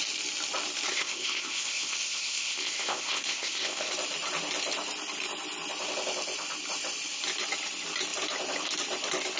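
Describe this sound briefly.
Fish frying in hot oil in a kadai, a steady sizzle with small crackling spits.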